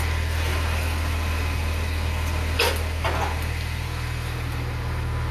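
Steady low mechanical hum, with one sharp knock a little under three seconds in and a fainter one about half a second later.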